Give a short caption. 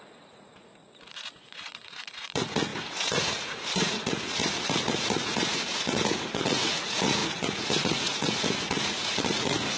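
Fireworks display.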